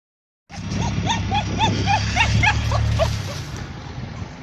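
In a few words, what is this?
dog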